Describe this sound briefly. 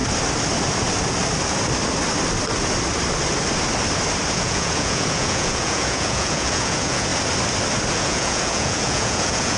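Small waterfall cascading over rocks into a stream.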